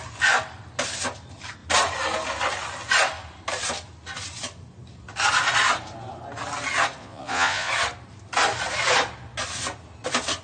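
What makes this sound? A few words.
putty knife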